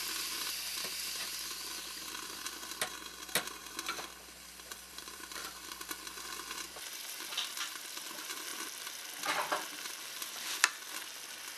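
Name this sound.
sizzling pan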